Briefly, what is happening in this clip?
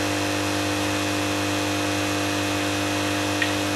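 Steady low electrical hum from the old 125 W choke ballast powering a Tesla RVL 125W mercury-vapour lamp.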